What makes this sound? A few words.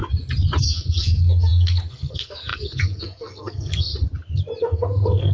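chicken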